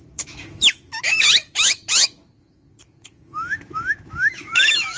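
Rose-ringed (Indian ringneck) parakeet chirping and whistling: a few quick gliding whistled notes in the first two seconds, then a run of about five short rising chirps near the middle, amid scattered sharp clicks.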